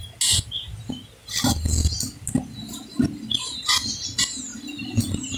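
Scattered light clinks and taps of a spoon and cloth coffee strainer against a metal jug as coffee is strained through cloth and the wet grounds are worked. A faint steady low hum comes in about halfway.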